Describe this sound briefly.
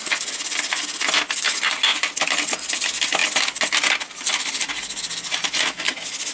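Toothbrush scrubbing small greasy metal drill-driver parts in a stainless steel tray: rubbing and scratching with many light clicks of metal.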